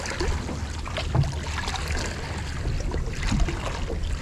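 Sea water lapping and splashing around a landing net held at the surface beside a boat's hull, with a few small splashes over a steady low rumble.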